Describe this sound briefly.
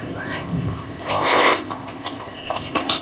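Close-up eating sounds: chewing and wet squishing as rice and dal are mixed by hand.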